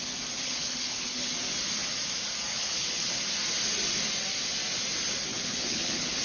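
CNC plasma cutter cutting a metal sheet: a steady, loud hiss of the plasma arc and compressed air, with a faint steady hum beneath it.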